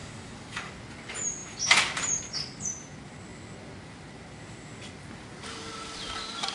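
Aluminium security screen door clicking and latching shut, with a sharp knock about one and a half seconds in as the loudest sound, and a few short high bird chirps around it.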